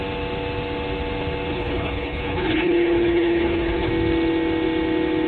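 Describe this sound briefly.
Steady electrical mains hum made of several fixed tones.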